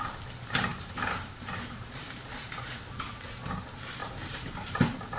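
Spatula scraping and tapping in a frying pan while eggs cook, a string of light, irregular clicks and scrapes.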